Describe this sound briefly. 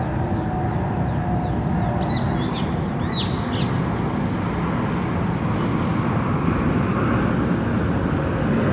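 Steady rumble of city traffic.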